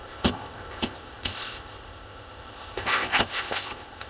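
Tarot cards being handled on a cloth-covered table: a few soft taps as cards are picked up, then a short burst of card rustling about three seconds in as they are squared into the deck.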